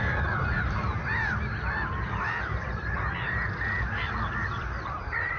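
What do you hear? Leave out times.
A large flock of wild geese calling together.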